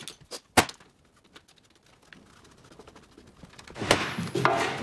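A ratchet wrench clicking and metal knocking as bolts are undone on a Jaguar E-Type rear suspension subframe, then a louder metallic scraping clatter about four seconds in.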